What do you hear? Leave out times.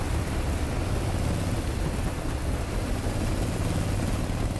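Vintage Harley-Davidson V-twin engine running steadily at road speed, heard from the rider's own bike with a strong, even wind rush over the microphone.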